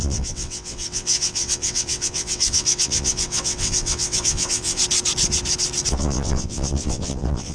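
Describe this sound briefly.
A strip of abrasive sanding belt is drawn rapidly back and forth by hand around the steel shaft of an electric fan motor, sanding it in fast, even rasping strokes.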